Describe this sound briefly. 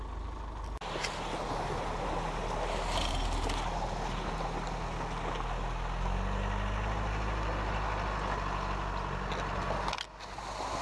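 Land Rover ambulance camper's diesel engine running under load while driving off-road, its note stepping up and down with engine speed, over rushing tyre and wind noise. The sound breaks off abruptly a few times.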